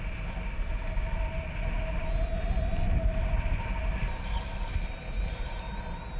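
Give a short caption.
Airflow rushing over the harness-mounted camera's microphone in paraglider flight.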